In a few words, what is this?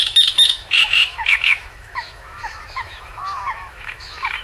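animal calls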